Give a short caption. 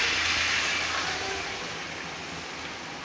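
Pan of spiced mutton sizzling and hissing after water is poured over the browned meat and oil, the hiss slowly dying down.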